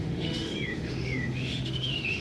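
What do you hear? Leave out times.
Several caged red-whiskered bulbuls chirping and singing at once.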